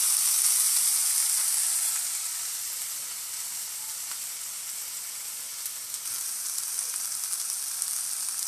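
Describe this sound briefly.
Diced onion and green pepper sizzling in hot oil in a nonstick skillet.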